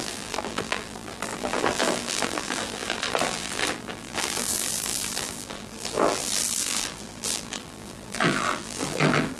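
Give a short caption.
Large old paper road map being handled and smoothed flat by hand: crinkling and crackling paper with soft swishes as the palms slide across it.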